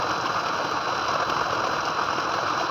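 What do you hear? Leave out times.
Water gushing steadily from a tubewell's outlet pipe and splashing into a concrete tank, an even rushing noise, with a thin steady high tone above it.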